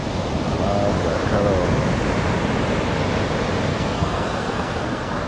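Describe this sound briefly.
Ocean surf washing onto a sandy beach: a steady rushing noise that swells and eases as each small wave breaks and runs up the sand.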